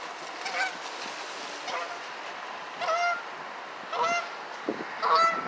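Canada goose honking repeatedly, about five short calls roughly a second apart and getting louder, as it chases and defends its territory against a radio-controlled jet boat. A steady hiss runs underneath.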